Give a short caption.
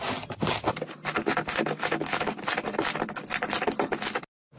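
Hands pressing and squishing thick white slime, giving a dense run of crackling little pops.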